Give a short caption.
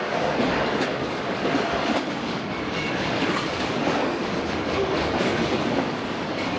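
Southern Pacific intermodal freight train's flatcars, loaded with trailers and containers, rolling past close by, wheels clattering steadily over the rail joints.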